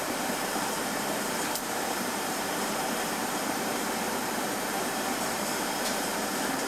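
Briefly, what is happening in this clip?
Steady roar of a glassmaker's furnace.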